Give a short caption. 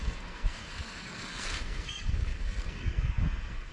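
Wind gusting across the microphone over the wash of sea water against rocks.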